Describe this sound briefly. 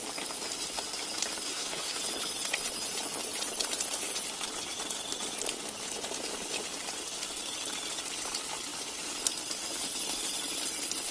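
Soft, steady rain falling on foliage, with many small drops ticking.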